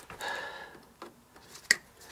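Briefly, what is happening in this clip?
Scattered metal clicks and clinks as a greasy roller chain is handled and fed over its sprockets by hand.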